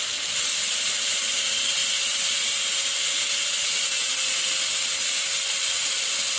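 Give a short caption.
Small handheld power tool running at high speed while cutting PVC pipe, with a steady whine.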